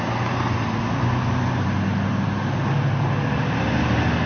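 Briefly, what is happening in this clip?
Diesel engine of a semi-truck pulling a loaded 53-foot trailer, running under load as the rig moves off, with tyre and road noise.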